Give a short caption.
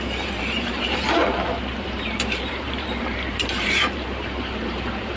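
Thick mustard fish curry simmering in an open metal kadai, with a spatula stirring it and now and then clicking and scraping against the pan. A steady low hum runs underneath.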